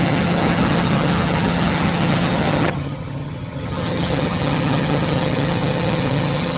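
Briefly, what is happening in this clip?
Claas Lexion combine harvester's diesel engine running steadily as the machine drives.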